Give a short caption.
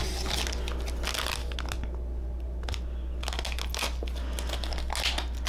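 Wrapper of an HCG pregnancy test strip being handled and torn open, a series of short crinkles and tears.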